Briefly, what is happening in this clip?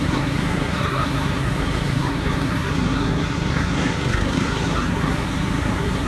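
Riding lawn mower's small engine running steadily, close by.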